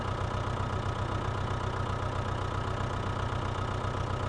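Tractor engine idling steadily with an even, rapid pulse.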